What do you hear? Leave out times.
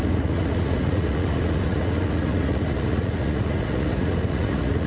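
Tecnam P92 Echo Super's Rotax 912 four-cylinder engine and propeller running steadily in cruise flight, a loud, even drone heard from inside the cockpit.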